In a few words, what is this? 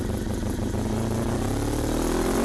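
motorcycle exhaust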